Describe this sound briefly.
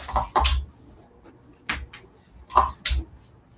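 Heat tape being torn off and pressed down by hand.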